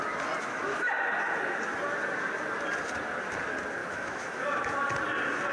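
Voices echoing in a sports hall: crowd chatter and shouting, with one louder shout about half a second in.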